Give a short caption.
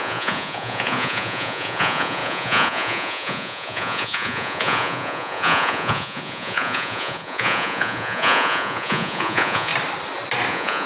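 Automatic rotary soda filling and capping machine running on PET bottles: a steady, dense clatter of small clicks and knocks from the moving bottles and capping heads, over a continuous hiss.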